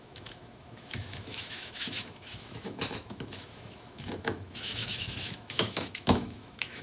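Paper being smoothed and burnished by hand and with a bone folder: irregular dry rubbing strokes of hands and tool over glued paper strips on cardstock. The strokes start about a second in, and there is one sharp knock about two-thirds of the way through.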